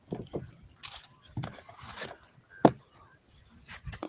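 Handling noises around a plastic knapsack sprayer: scattered scrapes and crunches, with one sharp click about two and a half seconds in.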